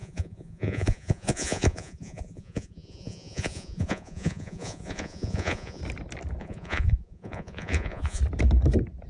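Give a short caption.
Glossy paper of a Panini sticker album and sticker backing being handled.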